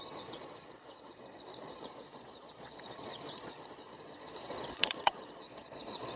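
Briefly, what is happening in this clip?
Axial Wraith RC rock racer driving over loose gravel.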